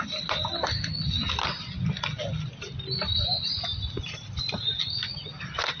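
Outdoor ambience: scattered sharp clicks and snaps, the loudest near the end, with faint thin high tones coming and going over a low background hum.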